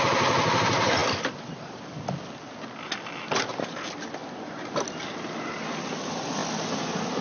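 Motorcycle engine idling, then shut off about a second in. Afterwards a few sharp clicks and knocks.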